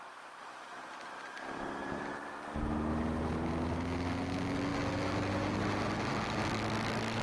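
A vehicle engine comes in loud about two and a half seconds in and keeps pulling, its pitch rising slowly as the vehicle accelerates, after a couple of seconds of low steady noise.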